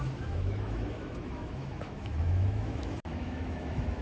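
City street ambience: a steady low rumble of road traffic with passers-by talking, and a momentary cutout in the audio just after three seconds in.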